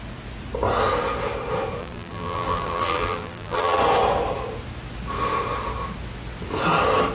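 A man breathing hard and audibly through his mouth from the strain of holding a handstand: about five breaths, roughly one every second and a half, the loudest about halfway through.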